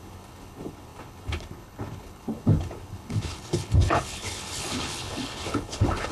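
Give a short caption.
Footsteps and scattered knocks as a person steps out through a magnetic mesh screen door and back in.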